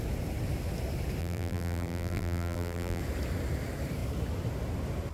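Steady rushing of churning water with a low rumble, from the stirred-up wave section of a lazy river; it drops off suddenly near the end.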